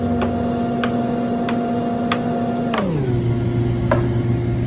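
Light clicks about every two-thirds of a second as a pizza cutter wheel cuts slits in dough on the counter, over a steady machine hum that drops in pitch about three seconds in.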